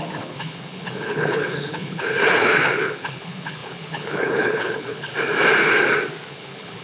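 A person breathing close to the microphone, slow and rhythmic, about one breath every three seconds, each drawn in two parts.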